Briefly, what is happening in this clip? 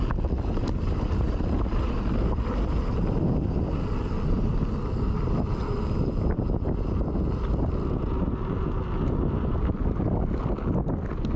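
Wind buffeting the action camera's microphone while a mountain bike rides down a dirt trail, mixed with tyre noise and frequent knocks and rattles from the bike over bumps.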